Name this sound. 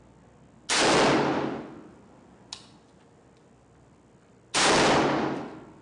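rifle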